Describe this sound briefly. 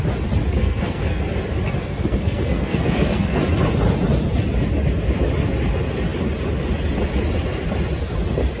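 Freight train of tank cars rolling past close by.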